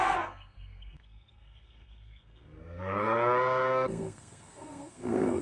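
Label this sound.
lion, cow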